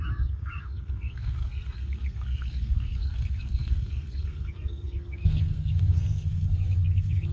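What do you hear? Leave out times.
Birds chirping in long runs of quick, repeated calls, over a steady low rumble.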